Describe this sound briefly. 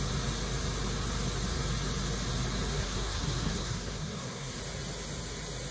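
Steady engine and machinery noise with a hiss, from aircraft de-icing on the apron.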